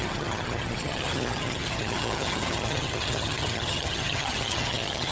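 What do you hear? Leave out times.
Wind buffeting the microphone over small waves washing against the rocks of a jetty.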